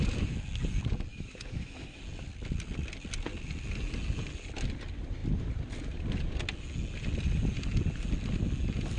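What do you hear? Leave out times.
Mountain bike riding down a rough dirt singletrack: wind rumble on the microphone and tyres on dirt and rock, with frequent sharp clicks and rattles from the bike jolting over bumps.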